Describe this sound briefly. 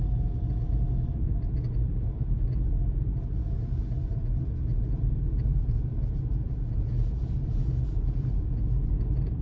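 Steady low rumble of a car driving, heard from inside the cabin.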